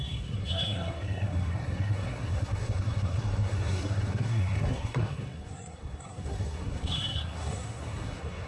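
Low rumble of a vehicle engine running; a sharp knock about five seconds in, after which the rumble drops. Short high chirps now and then.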